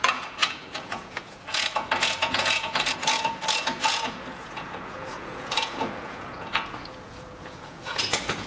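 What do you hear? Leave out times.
Hand ratchet wrench clicking in runs of quick strokes as the lower ball joint nut is tightened, with a few sharper metal knocks between runs.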